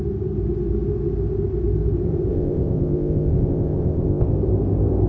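A low, steady rumbling drone that slowly swells in loudness.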